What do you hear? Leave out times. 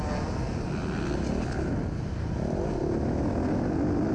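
Racing engine running hard through a race.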